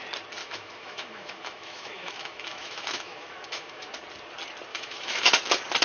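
Plastic cookie wrapper crinkling and crackling as a cat noses and pushes its head into the packet. The crackling is faint at first and grows louder and busier near the end, where a brief voice-like sound joins it.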